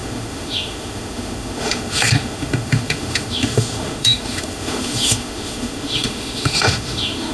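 Light metallic clicks and clinks from a dial bore gauge being worked inside a freshly honed motorcycle cylinder bore, with sharper clinks about two, four and six and a half seconds in, over a faint steady hum.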